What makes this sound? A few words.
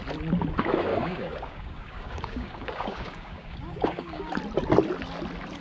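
kayak paddle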